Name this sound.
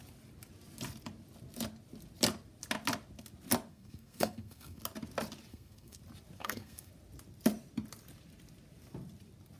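slime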